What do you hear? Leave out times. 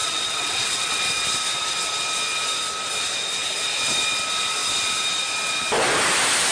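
F-35C fighter's F135 jet engine running at high power on a carrier deck, a loud steady rush of jet noise.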